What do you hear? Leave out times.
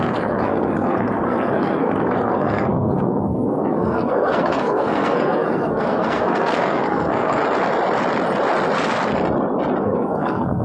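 Loud, steady wind buffeting on a phone microphone carried on a moving motorcycle, drowning out everything else.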